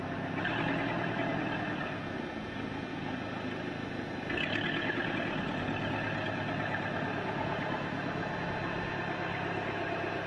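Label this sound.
engine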